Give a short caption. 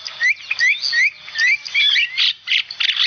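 Javan myna (jalak kebo) chattering on and on: rapid runs of harsh clicking notes mixed with short rising and falling whistles, with a few brief pauses, over a steady high-pitched tone.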